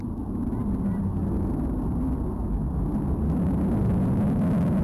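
Aircraft flying past: loud, even engine noise without a clear pitch, swelling about a second in and staying loud.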